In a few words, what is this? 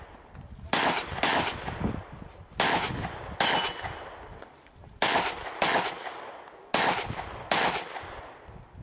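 gunshot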